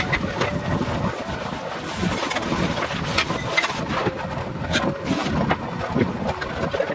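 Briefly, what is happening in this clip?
Covered pot of soft tofu heating on a portable gas stove: a steady rush of burner flame and bubbling liquid, with many small clicks and pops.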